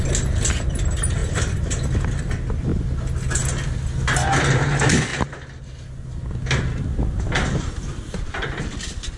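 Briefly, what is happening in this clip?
Pickup truck engine running steadily, with metal clicks and jingles from the trailer's gate latch, pin and chain being worked.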